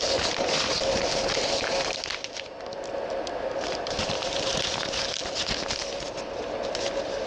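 Crackling rustle and handling noise on a body-worn camera's microphone, dense at first and then thinning to scattered clicks after a sharp knock about two seconds in, over a steady hum.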